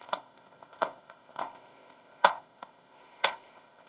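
About six small, sharp clicks at uneven intervals as a micro screwdriver turns out the screws of a laptop's plastic bottom cover.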